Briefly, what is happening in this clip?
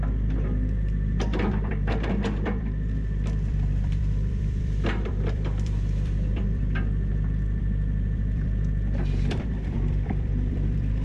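New Holland mini excavator's diesel engine running steadily as it digs out a beaver dam, with a few sharp knocks scattered through.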